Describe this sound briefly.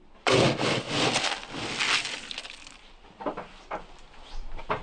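A plastic scoop digs into feed pellets in a galvanized metal can.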